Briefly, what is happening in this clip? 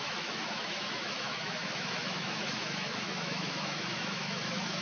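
Steady outdoor background noise of distant road traffic.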